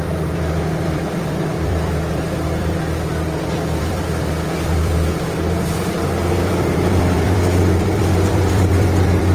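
Fishing boat's engine running under way, a steady low drone with a rush of wind and water over it. It grows a little louder about halfway through.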